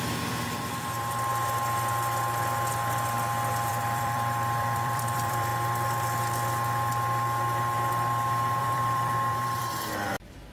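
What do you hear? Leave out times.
Cocoa powder grinding mill running steadily with a high whine over a low hum as cocoa cake is fed in and ground.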